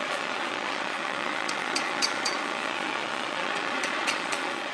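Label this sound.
hammer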